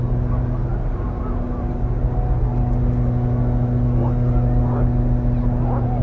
Poznan, Strzeszyn Grecki neighborhood, Homera Street - frogs and soccer match
forgs in artificial pond near a school. kids having a break between classes. some construction nearby. (sony d50)